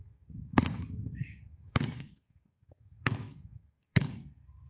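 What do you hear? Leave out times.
Basketball dribbled slowly on a concrete court.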